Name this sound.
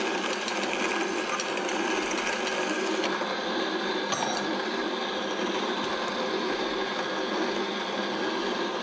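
coffee grinder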